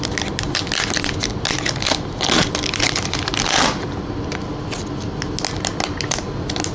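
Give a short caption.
Foil wrapper of a Panini NBA Hoops Premium Stock trading-card pack being torn open and crinkled in gloved hands.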